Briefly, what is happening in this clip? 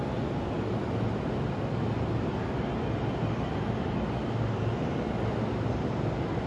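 JR East E233-7000 series electric train pulling into a station platform.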